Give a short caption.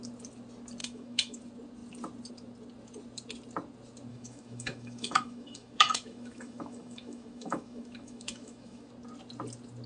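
Metal kitchen tongs turning raw chicken thighs in a ceramic baking dish: scattered light clicks of the tongs and soft, wet squishes of the meat being lifted and dropped, over a faint steady hum.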